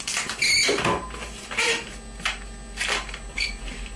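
Inflated white latex 260 modelling balloon being handled by hand: a string of short rubbery squeaks and rubs as fingers grip and slide along the latex.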